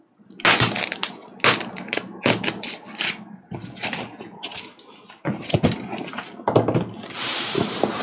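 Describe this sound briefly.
Packaging being opened: tape picked at and torn, and a white foam packing block handled, giving scattered clicks, knocks and rustles.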